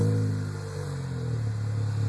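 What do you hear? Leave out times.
Acura RSX base's 2.0-litre four-cylinder engine heard through an HKS Hi-Power aftermarket exhaust.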